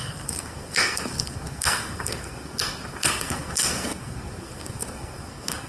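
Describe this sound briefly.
Sharp plastic clicks and snaps from a hand-cream tube's cap and small plastic and silicone toys being handled and opened.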